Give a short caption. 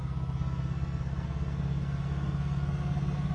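Batman Tumbler replica's engine running steadily, heard from inside the cockpit.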